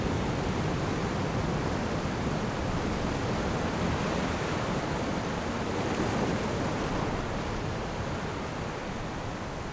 雙獅岩, Jizanmilek - On the coast
On the coast, sound of the waves
Zoom H6 +Rode NT4